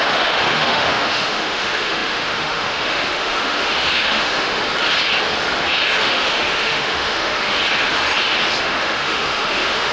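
Jet airliner engine noise. First comes the louder noise of an Airbus A350-900 at takeoff power, which drops off sharply about a second in. The quieter, steady run of a Boeing 737-800's CFM56 engines on final approach follows, with a low hum underneath.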